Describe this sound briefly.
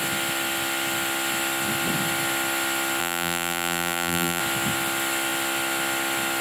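Viking portable tire inflator's small electric compressor running steadily as it airs up a Jeep tire.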